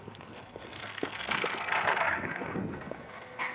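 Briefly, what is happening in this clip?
Skateboard wheels rolling on rough pavement in three noisy stretches, with the board clattering against the ground as the skater bails.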